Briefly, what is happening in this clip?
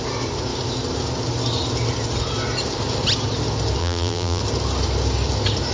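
Small songbirds calling.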